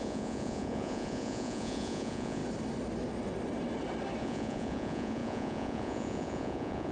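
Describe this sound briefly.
EP09 electric locomotive and its intercity coaches running through the station: a steady rumble of wheels on rails with a low hum.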